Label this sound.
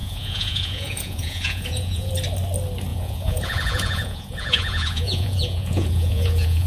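bird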